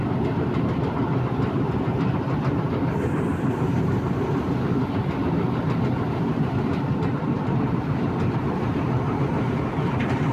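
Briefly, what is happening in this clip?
Belarus tractor's diesel engine running steadily under load, driving a thresher whose threshing drum and shaker keep up a continuous, rapid clatter.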